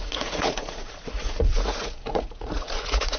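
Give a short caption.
Foil-wrapped Panini Prizm Football card packs crinkling as they are handled and stacked.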